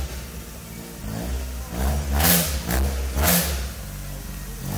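Opel Kadett GSi 16V's 16-valve four-cylinder engine being blipped at idle: about four sharp rises in revs through the exhaust, each dropping back to a steady idle.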